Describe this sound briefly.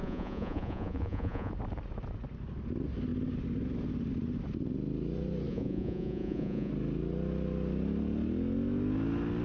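Yamaha Ténéré 700's parallel-twin engine running under load, revs rising and falling over and over with the throttle.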